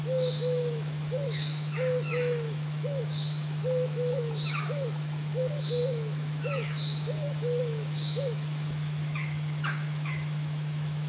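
Several birds calling together: a low hooting call repeated in quick runs until about eight and a half seconds in, a thin high note repeated about once a second, and a few short downward-sliding calls. A steady low hum lies under it all.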